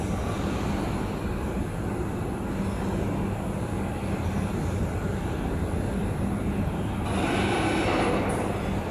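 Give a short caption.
Heavy-duty tube laser cutting machine running: a steady mechanical hum with a low drone.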